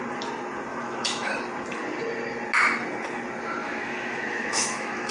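Drinking from a plastic cup: sips and swallows, with a few short clicks and knocks, the loudest about halfway through.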